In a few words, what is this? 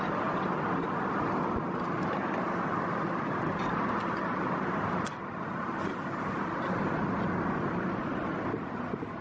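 car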